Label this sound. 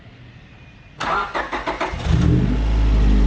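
car engine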